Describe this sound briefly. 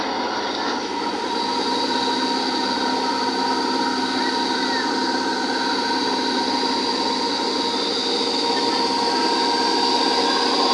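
Full-feed combine harvester running steadily with its unloading auger turning, a constant engine-and-machinery drone carrying several steady whining tones.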